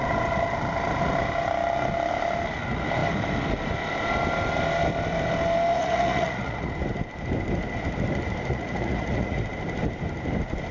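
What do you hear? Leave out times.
Lifan Chopper 150 motorcycle's 150cc engine running while riding, heard together with heavy wind and road noise on the bike-mounted microphone.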